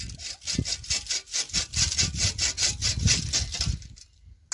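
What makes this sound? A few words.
hand saw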